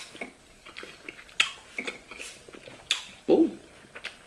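A person chewing food close to the microphone, with sharp wet mouth clicks about every second and a half and smaller ticks between; a short spoken "Oh" near the end.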